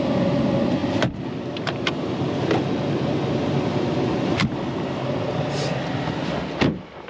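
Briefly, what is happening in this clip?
Sharp latch clicks from a Ram 1500 pickup's cab fittings, including the glove box, over a steady rushing noise.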